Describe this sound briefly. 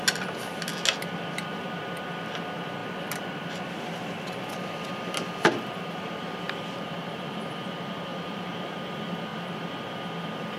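Steady mechanical hum of room ventilation and the instrument, with a few sharp clicks from handling the polarimeter's sample tube and compartment.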